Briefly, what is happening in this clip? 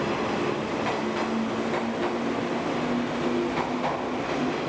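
JR East 107 series electric train pulling out and passing close by, with a steady hum from its motors and wheels clicking over rail joints.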